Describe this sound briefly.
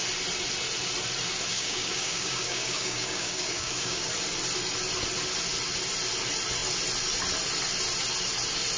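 Toilet tank refilling through a newly installed Fluidmaster fill valve: a steady hiss of water rushing in and churning, with a few faint knocks.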